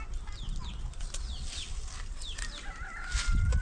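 Chickens calling: many short, high, falling peeps and clucks repeat throughout, with a thin held whistling note in the second half and a low rumble near the end.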